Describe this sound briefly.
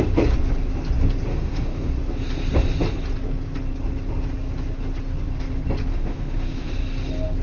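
381 series electric train running through station tracks, heard from the rear driving cab: a steady low rumble and hum.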